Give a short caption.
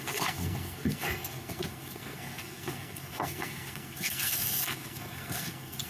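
Dry firewood branches being handled and fed into a clay tandoor oven: scattered light knocks and rustles.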